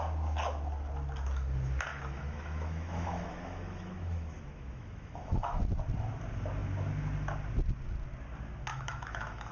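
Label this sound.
dog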